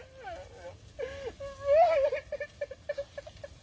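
A man wailing and sobbing in grief, crying like a child, in long cries whose pitch rises and falls; the loudest cry comes about two seconds in.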